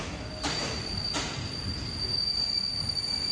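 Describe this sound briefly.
Passenger train's steel wheels squealing against the rails in one steady high-pitched squeal.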